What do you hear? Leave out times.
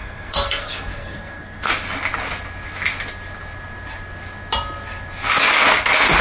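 A metal spoon and cookie scoop working stiff cookie dough. First come a few scattered clicks and scrapes.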